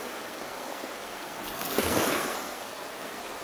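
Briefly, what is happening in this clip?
Oars of a rowing boat dipping and pulling through river water.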